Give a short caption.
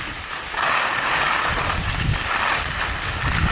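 Skis sliding and scraping over snow on a downhill run, with wind buffeting the camera's microphone.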